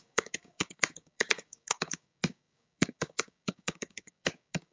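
Typing on a computer keyboard: a quick, irregular run of key clicks, with a short pause about two and a half seconds in.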